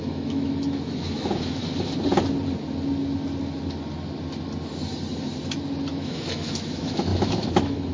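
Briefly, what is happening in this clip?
John Deere 1270G forest harvester working, heard from inside its cab: the diesel engine and hydraulics run steadily under load. Scattered short knocks and clicks come from the H480 harvester head and boom handling the tree.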